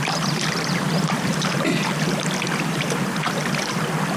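Water sloshing and small irregular splashes as a flathead catfish is swished through shallow river water to rinse it clean.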